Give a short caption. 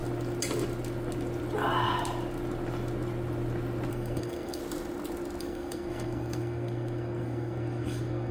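Eating sounds.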